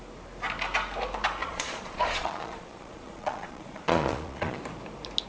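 Handling noise from an IQUNIX Lime80 mechanical keyboard being lifted and turned in the hands over a desk: scuffs and light clicks, with one louder knock about three and a half seconds in.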